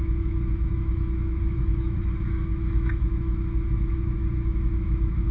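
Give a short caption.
Race car engine idling steadily, heard from inside the stripped cabin as a low, even hum.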